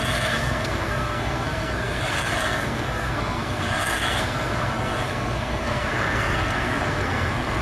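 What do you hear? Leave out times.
Corded electric hair clippers running with a steady buzz while cutting hair.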